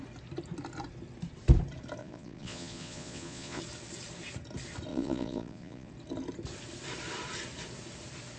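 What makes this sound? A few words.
sink sprayer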